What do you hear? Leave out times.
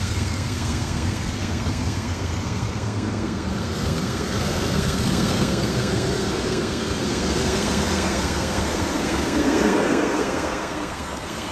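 Automatic tunnel car wash heard from inside the car: a steady rush of water spray and washing brushes working over the body.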